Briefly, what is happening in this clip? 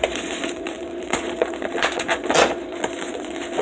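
Hands handling raw chicken tenders and their packaging: about half a dozen short crinkles and knocks.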